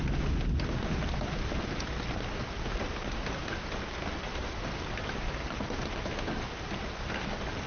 Mont-Saint-Guibert, Belgique - Rain
It's raining since a long time. It's a small storm. Just near a shed, a gutter is dismantled. Drops are falling on a old wheelbarrow.